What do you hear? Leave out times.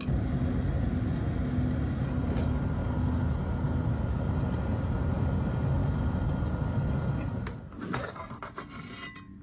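Camper-kitchen cooking sounds. A stir-fry sizzles in a frying pan.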